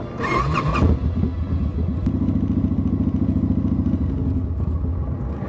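Victory motorcycle's V-twin engine running under way, growing louder about half a second in and then holding a steady low note.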